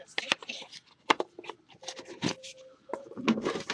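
Handling noise from a trading-card box and the cards in it: a string of sharp clicks and taps with short scrapes between them as cards are pulled from the box.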